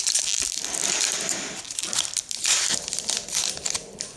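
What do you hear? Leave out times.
Foil booster-pack wrapper of Pokémon trading cards crinkling and tearing as it is pulled open by hand.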